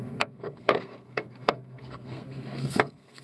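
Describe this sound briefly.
Plastic clicks and knocks as a turn-signal bulb socket is twisted out of a pickup's headlight housing and the bulb is swapped by hand, over a steady low hum.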